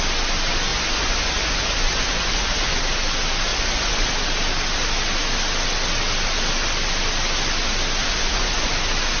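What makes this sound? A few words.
static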